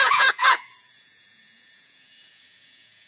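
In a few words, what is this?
junglefowl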